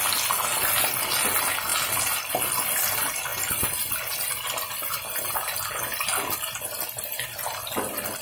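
Batter-coated mushroom pieces sizzling in deep oil in a kadhai, a steady hiss that slowly eases off as the pieces finish frying, with a few light clicks of a metal skimmer against the pan.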